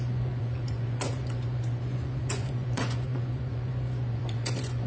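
A handful of short, sharp clicks and taps, four or five spread across a few seconds, as mesh petals are handled and pressed into a plastic flower-form board, over a steady low hum.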